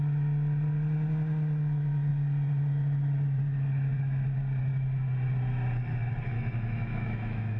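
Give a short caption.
Honda CBR600 F4i inline-four engine running steadily as the bike rides, its note slowly falling.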